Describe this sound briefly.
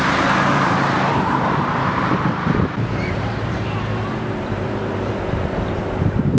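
Motorcycle escort engines passing along a road, with a police siren sounding over the traffic noise.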